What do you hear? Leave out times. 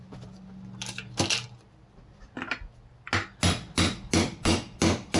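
Hammer striking a metal driver to tap a 6905-2RS sealed ball bearing into a dirt bike's rear wheel hub.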